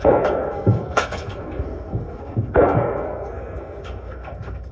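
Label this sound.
rifle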